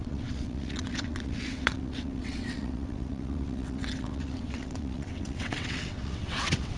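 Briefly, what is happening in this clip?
Scattered rustles and sharp clicks of a sandal being handled, over a steady low hum.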